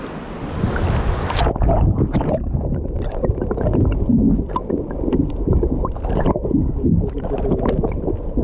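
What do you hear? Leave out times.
Water sloshing and splashing at the surface, heard with a microphone right at the waterline.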